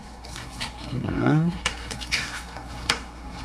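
Paper warranty card and instruction leaflet being handled and folded: scattered rustles, taps and small clicks, growing busier after about a second, with a louder rustle near the end.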